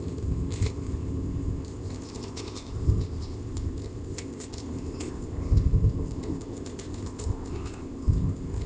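Small plastic transformable robot toy being handled: its joints and parts click and tick faintly as they are turned and folded, with a few dull handling bumps about 0.7, 3, 5.7 and 8 seconds in.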